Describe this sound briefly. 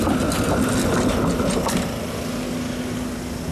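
TTC ALRV articulated streetcar passing close by on snowy track, with a loud rumble of wheels and running gear and scattered clicks.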